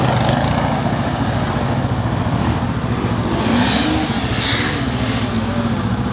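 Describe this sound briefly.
Yamaha Raptor sport ATV's single-cylinder four-stroke engine running throughout while being ridden, revved up in repeated surges.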